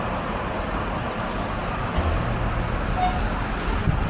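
Dieci telehandler's diesel engine running steadily.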